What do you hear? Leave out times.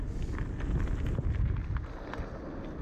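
Wind rumbling on the microphone during a bicycle ride, with scattered light clicks and rattles from the bike.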